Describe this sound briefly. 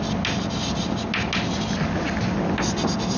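Chalk writing on a chalkboard: short, sharp taps and scratches of the chalk stick as letters are written, coming in small clusters with brief pauses between them.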